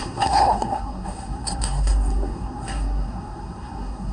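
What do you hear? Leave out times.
Hands settling a calculator watch and its strap into a presentation box: faint scattered clicks.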